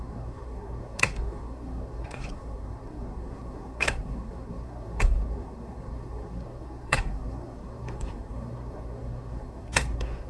Sound effects > Objects / House appliances
OBJFash-Blue Snowball Microphone, MCU Sunglasses, Closed Frame, Pick Up, Set Down, Drop Nicholas Judy TDC
Closed framed sunglasses pick up, set down and drop.